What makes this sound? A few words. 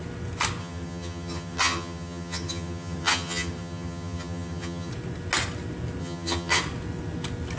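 workbench handling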